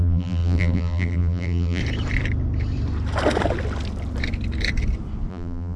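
Fishing kayak on the water: a steady low rumble with light, irregular knocks and clicks, and a brief scrape about three seconds in.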